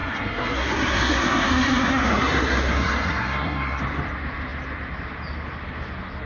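A vehicle passing by: the noise of its engine and tyres swells to a peak about one and a half seconds in, then slowly fades away.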